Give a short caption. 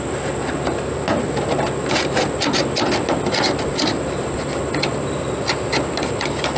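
Hands working on a sheet-metal gutter: rubbing, with scattered sharp clicks and taps of the metal parts being handled, over a steady background hiss.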